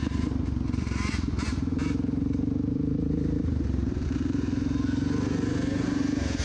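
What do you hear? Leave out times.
Yamaha Raptor 700R quad's single-cylinder engine running under way on a dirt trail, its pitch rising and falling with the throttle, mixed with knocks and rattles from the machine over rough ground.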